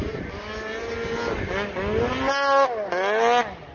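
Snowmobile engine revving as the sled climbs toward and past the camera, its pitch rising and falling twice in the second half. The engine note falls away sharply about three and a half seconds in.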